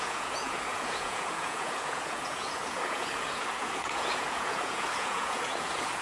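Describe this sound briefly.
Steady rush of a flowing stream.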